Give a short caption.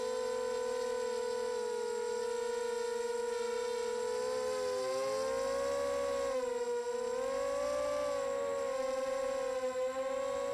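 Brushless motors and propellers of a 250-size mini quadcopter whining, heard from the onboard camera.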